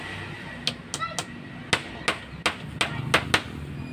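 Claw hammer driving nails into wooden battens: about ten sharp strikes in an uneven rhythm, some coming in quick pairs.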